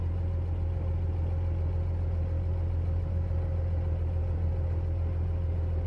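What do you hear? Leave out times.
Tractor engine running as the tractor drives slowly over beach sand.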